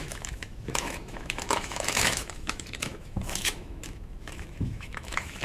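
Crinkling of a mystery-figure blind bag's packaging in the hands: the pouch, the small plastic bag holding the figure and a folded paper leaflet being handled and unfolded. It comes in irregular bursts, loudest about halfway through.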